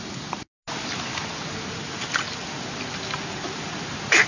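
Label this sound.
water splashing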